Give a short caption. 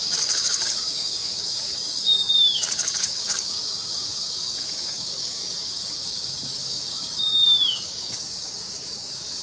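Long-billed wren babbler singing.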